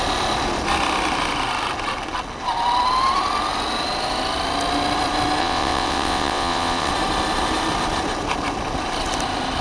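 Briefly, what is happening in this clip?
Traxxas Stampede 4x4 RC truck's electric motor whining as it drives, the pitch rising and falling with the throttle over a low road rumble, heard from the truck's onboard camera.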